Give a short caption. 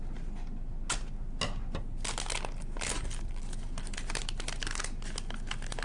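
A shiny foil blind bag is handled and torn open by hand, its wrapper crinkling and crackling.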